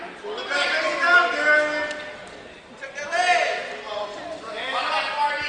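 Raised voices calling out in bursts during a wrestling bout, with a short lull about halfway through.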